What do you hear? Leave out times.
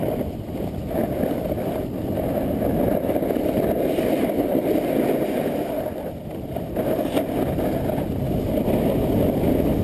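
Loud, muffled rumble of wind and a snowboard running fast over groomed snow, picked up by a GoPro camera's microphone.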